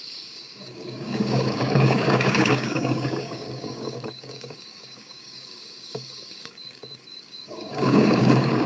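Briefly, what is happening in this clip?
A diver breathing underwater on scuba, heard from the diver's camera.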